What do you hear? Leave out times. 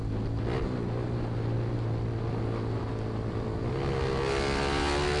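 Honda Sonic 150R's single-cylinder engine through an aftermarket Proliner exhaust, accelerating hard on the road.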